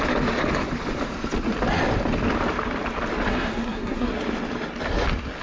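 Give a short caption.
29er mountain bike descending a rough, rutted dirt singletrack: tyres rolling over dirt and rocks and the bike rattling, with many small knocks throughout.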